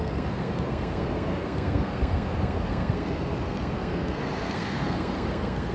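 Keisei 3000-series electric commuter train at the platform starting to pull out: a steady low rumble and hiss, with a faint high motor whine coming in near the end.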